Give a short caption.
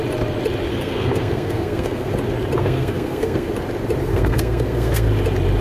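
Car driving on a rain-wet road, heard from inside the cabin: a steady mix of engine and tyre noise, with the low engine rumble growing stronger late on.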